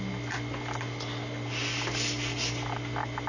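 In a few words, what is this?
cutlery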